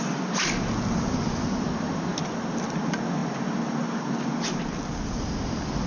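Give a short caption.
Steady outdoor background noise, a low hum under a hiss.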